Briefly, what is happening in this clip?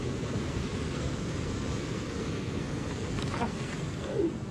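River water rushing steadily over rocks close by, a loud continuous rush with a low rumble.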